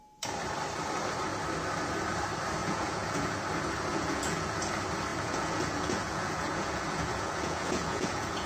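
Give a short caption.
Clicks and knocks of coffee gear being handled.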